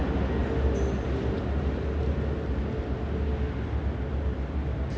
empty space under the S-Bahn tracks, Aporee workshop
radio aporee sound tracks workshop GPS positioning walk part 5, Alexanderplatz station
Berlin, Germany, 1 February 2010